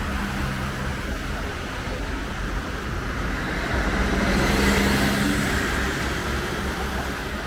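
Road traffic on a city street: cars pass close by with tyre noise and engine hum. A coach goes by about halfway through, where the sound swells to its loudest before easing off.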